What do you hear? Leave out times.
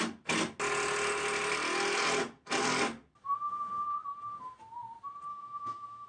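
A power tool runs in two long bursts with short knocks between them.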